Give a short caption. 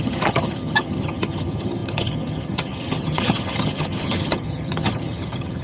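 Scattered light clicks and taps.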